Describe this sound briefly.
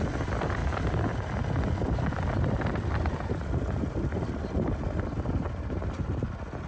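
Wind buffeting the microphone, an uneven rumbling rush with irregular gusts.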